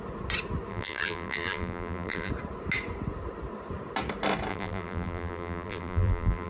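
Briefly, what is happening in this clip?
Metal spoon clinking and scraping against a small ceramic bowl and plate while baked beans are spooned out onto toast.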